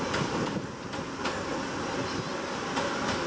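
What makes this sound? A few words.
steam train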